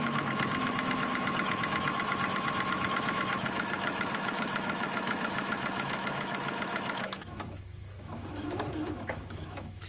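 Electric sewing machine stitching steadily through the three layers of a quilt sandwich at an even speed, a fast regular needle rhythm that stops about seven seconds in.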